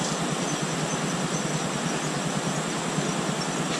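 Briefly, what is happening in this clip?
Steady outdoor background noise with a continuous high-pitched, faintly pulsing trill, and a few faint ticks or taps scattered through it.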